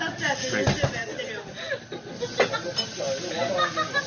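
Voices talking, with two low thumps about a second in.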